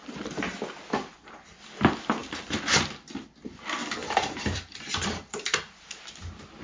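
Handling noise of gear: a plastic storage tube's cap being worked off and a fly rod drawn out of it, with irregular knocks, clicks and rustling of a vinyl dry bag.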